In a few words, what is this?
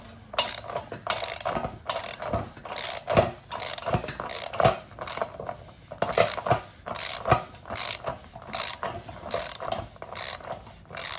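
socket wrench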